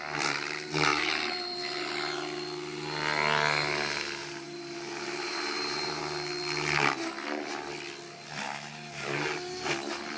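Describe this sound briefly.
Align T-Rex 700E Pro DFC electric RC helicopter in flight: its rotor blades chop and its brushless motor and gears whine. The pitch and loudness rise and fall as it manoeuvres and passes by.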